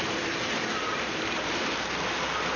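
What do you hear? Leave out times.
Model trains running on a layout's tracks: a steady, even rattling rush of small wheels on rails.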